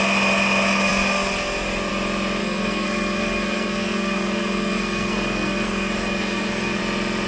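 Small 12-volt air compressor for rear suspension helper airbags running steadily, a loud hum with a high whine, as it inflates the bags. It drops a little in level about one and a half seconds in.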